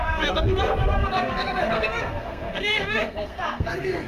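Several voices talking and calling out at once, overlapping chatter with no single clear speaker.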